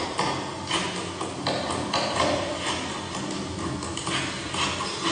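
Percussive performance soundtrack: irregular knocks, clicks and pings over a steady low drone.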